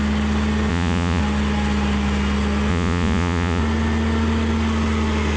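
Massey Ferguson 4275 tractor engine working steadily under load in first gear with the reduction range, together with the PTO-driven forage harvester chopping tall sorghum and blowing it into the trailer. It is a constant, even drone: the tractor has enough power to cut only at crawling speed.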